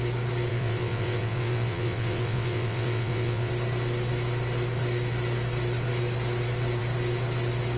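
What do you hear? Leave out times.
Horizontal metal-cutting bandsaw running with a steady, unchanging hum, its blade cutting slowly through a thick 4-inch steel tube.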